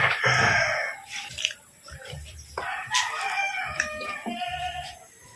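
A rooster crowing: a loud crow at the start and another crow a few seconds later. A short knock comes near the end.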